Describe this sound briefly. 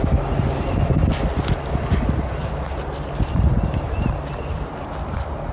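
Rubber curry comb rubbed in circles against the hair of a horse's coat.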